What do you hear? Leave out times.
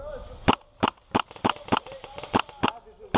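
HPA-powered WE P90 airsoft rifle firing on semi-automatic.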